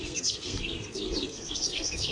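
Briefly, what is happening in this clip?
A flock of house sparrows chirping busily and constantly, many short high calls overlapping, as they crowd onto a hand to feed. A lower wavering sound sits beneath the chirps.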